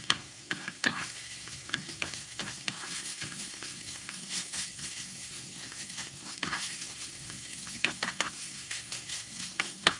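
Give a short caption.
Ground beef sizzling in a nonstick frying pan as a wooden spatula stirs and breaks it up, with frequent short scrapes and taps of the spatula on the pan.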